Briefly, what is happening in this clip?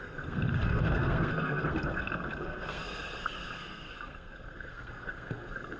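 Scuba diver's regulator breathing underwater.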